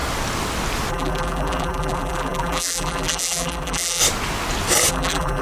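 Someone slurping chilled ramen noodles (hiyashi chuka): a quick run of about five short, airy slurps starting about two and a half seconds in, and one more near the end.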